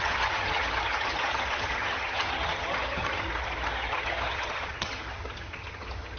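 Arena crowd applauding a won point, the applause dying away about five seconds in. A single sharp tap is heard as it fades.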